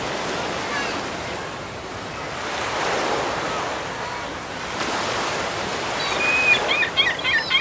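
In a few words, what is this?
ocean waves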